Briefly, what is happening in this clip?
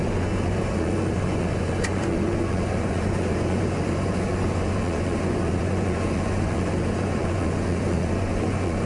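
A 220-horsepower New Holland tractor's engine running steadily under load while it drives a rotary ridger through the soil, forming potato ridges. It is heard from inside the cab.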